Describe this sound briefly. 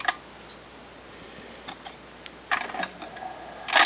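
Scattered mechanical clicks and clacks from a Dual 1019 turntable as its controls and tonearm mechanism are worked by hand for manual play.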